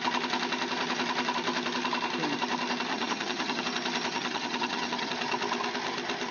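Small vertical steam engine running steadily at speed under steam, its exhaust and moving parts giving a fast, even beat.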